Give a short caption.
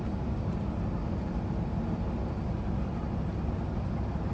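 Steady rush of wind blowing past a semi-truck's cab at highway speed, over the low drone of the truck's engine and tyres on the road.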